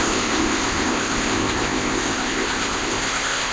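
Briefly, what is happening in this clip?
Debris flow surging down a creek: a thick, muddy flash flood carrying black burn-scar debris, making a steady rushing noise.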